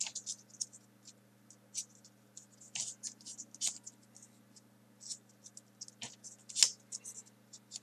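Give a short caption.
Small folded paper pieces of a 3D origami model rustling and clicking faintly as they are handled and pushed into place, in irregular small scratches with one louder one late in, over a low steady hum.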